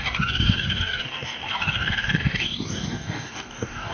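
RC buggy's electric motor and gear train whining under throttle. The pitch wavers with speed and climbs sharply about two and a half seconds in as the car speeds up, over a low rumble and knocks from the tyres on pavers.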